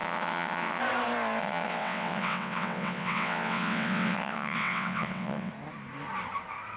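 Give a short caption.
Group H slalom race car engine revving hard and dropping again and again as the car weaves through the cones, with some tyre squeal.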